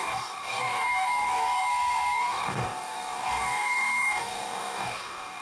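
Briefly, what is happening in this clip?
Small electric hydraulic pump of an RC model Locust 752 skid steer loader whining in short start-stop runs as the boom and bucket move, its pitch shifting from run to run.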